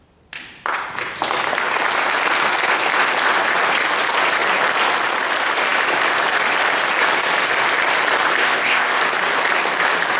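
Audience applause that breaks in suddenly about half a second in after a brief silence, fills out within a second and then holds steady.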